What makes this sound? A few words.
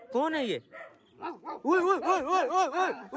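barking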